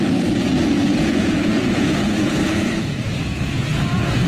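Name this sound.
motorcycle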